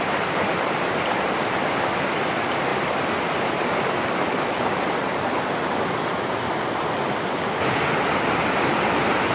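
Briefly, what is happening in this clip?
Mountain stream rushing over rocks and small cascades, a steady sound of running water.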